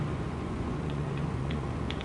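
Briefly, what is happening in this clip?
Light clicks and taps of metal parts as a Shimano Ultegra 14000 spinning reel's body is handled and a small shaft is fitted into it, over a steady low hum.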